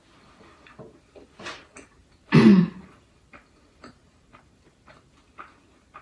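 Small scattered clicks and taps of eating at a table, with one short throat-clearing sound about two and a half seconds in.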